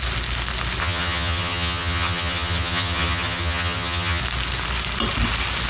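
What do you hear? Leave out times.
Chopped bell peppers and onions sizzling steadily in oil in a stainless-steel skillet, with a few isolated clicks.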